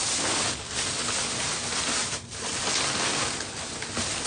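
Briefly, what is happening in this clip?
Plastic trash bags rustling and crinkling as a gloved hand digs through them, with boxes and items shifting.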